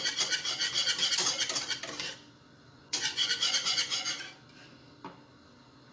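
Wire whisk beating a thick milk cream in a stone-coated saucepan: quick, rhythmic scraping strokes in two spells, stopping about four seconds in.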